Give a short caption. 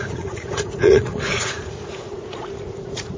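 Wind and water around a wooden dugout canoe on open sea, a steady ambient wash.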